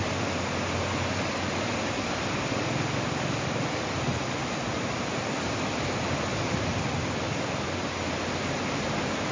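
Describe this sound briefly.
Muddy floodwater from a wadi in spate after thunderstorms, rushing and churning down a concrete-lined channel: a steady, loud, even rush.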